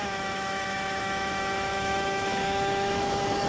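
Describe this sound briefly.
Brushless electric motor and pusher propeller of a Bixler 3 RC plane, heard from on board: a steady whine over a hiss of rushing air that steps up and down in pitch with throttle changes.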